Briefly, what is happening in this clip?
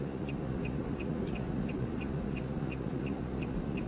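Steady low rumble of a running vehicle and wind.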